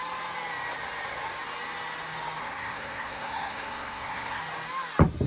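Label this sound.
chainsaw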